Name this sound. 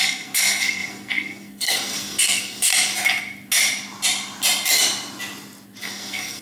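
knocks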